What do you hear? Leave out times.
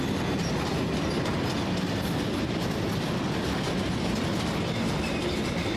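Long freight train of covered goods wagons rolling past on a curve: a steady rumble with wheels clattering over the rail joints and thin squealing tones from the wheels.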